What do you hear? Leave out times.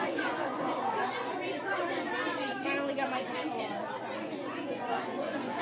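Many voices talking over one another: the steady chatter of a classroom full of children.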